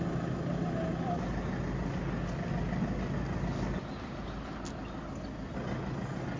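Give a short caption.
A motor vehicle engine rumbling steadily, with voices mixed in.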